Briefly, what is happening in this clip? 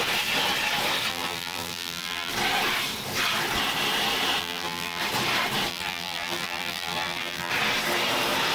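Tap water running hard into a stainless steel sink over green onions being rinsed by hand.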